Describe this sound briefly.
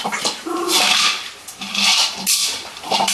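Hard plastic Dog Pyramid treat-dispensing toy clattering and knocking on a ceramic tile floor as a puppy noses and tips it over, with treats rattling inside.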